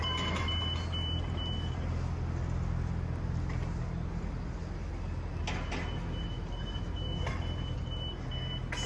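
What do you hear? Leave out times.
Vehicle engines and street traffic, with a steady low engine hum.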